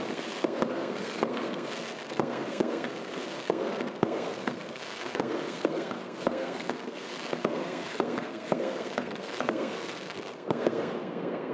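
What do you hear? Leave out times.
A 131-shot fireworks cake with 30 and 25 mm tubes firing in quick succession.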